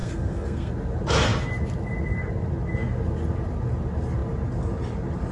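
Steady low room hum, with one short sharp sound about one and a half seconds in and a faint thin high whine coming and going just after it.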